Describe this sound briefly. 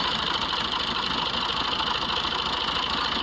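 Massey Ferguson 240 tractor's three-cylinder diesel idling steadily with an even rapid beat.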